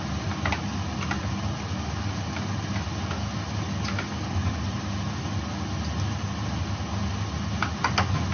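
Soy-and-vinegar adobo sauce simmering around chicken pieces in a stainless pan on a gas burner: scattered small pops and crackles, a few close together about seven and a half seconds in, over a steady low hum.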